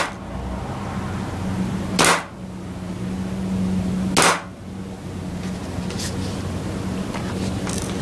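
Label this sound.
airsoft pistol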